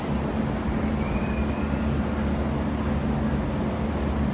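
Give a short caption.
Steady low mechanical hum of an underground metro platform, with a few constant low tones over a broad rumble.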